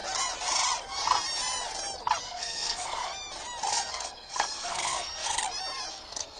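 A large flock of common cranes calling: many overlapping calls, a few every second, from birds near and far.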